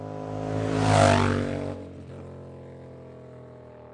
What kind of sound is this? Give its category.
Sound effects > Vehicles